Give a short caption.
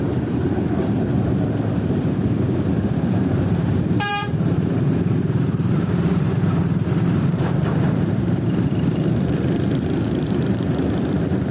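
Covered freight wagons rolling past on the track with a steady rumble.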